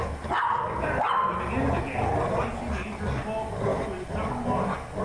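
Dogs growling steadily as they play tug-of-war with a rope toy, with two sharp barks about half a second and a second in.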